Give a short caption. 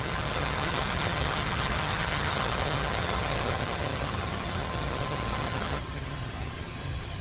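Truck diesel engine running steadily.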